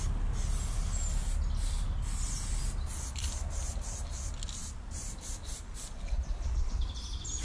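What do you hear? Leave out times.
Aerosol spray paint cans hissing as paint is sprayed onto a wall: first a run of short, quick bursts.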